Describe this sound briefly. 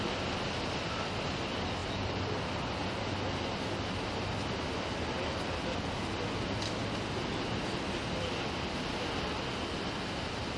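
Steady rushing roadside noise picked up by a police body camera's microphone: passing traffic and wind, with no distinct event.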